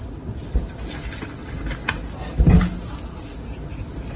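Canning and pickling salt pinched and sprinkled by hand over a raw chicken in a pot of brine: faint soft patter and rustling, with a dull thump a little over halfway through.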